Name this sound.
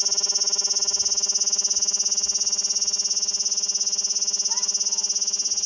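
cicada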